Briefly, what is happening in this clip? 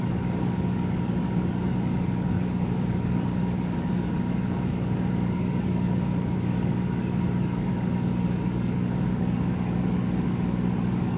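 Piper Comanche 260B's six-cylinder Lycoming piston engine and propeller running steadily in level flight, heard from inside the cabin as a constant low drone.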